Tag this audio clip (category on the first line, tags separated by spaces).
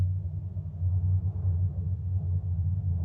Sound effects > Vehicles
aeroplane aircraft airplane aviation engine flight flying jet jumbo pilot plane